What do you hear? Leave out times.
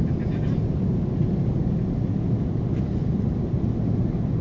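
Airliner cabin noise on final approach.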